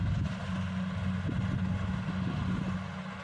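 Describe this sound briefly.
Kubota DC-70 Plus combine harvester's diesel engine running steadily as it cuts rice, a constant hum.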